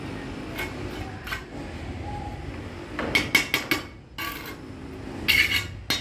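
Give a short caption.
Bricklayer's steel trowel tapping clay bricks into their mortar bed and scraping mortar.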